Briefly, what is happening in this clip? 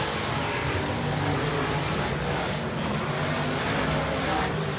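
Several USMTS dirt-track modified race cars' V8 engines running as the cars circle the track together. A steady, fairly loud engine sound with no sharp revs or single pass standing out.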